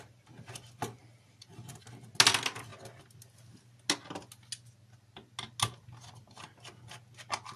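Plastic case of a plug-in power adapter being handled and pried open by hand: scattered clicks and knocks, with a louder short scraping crack about two seconds in.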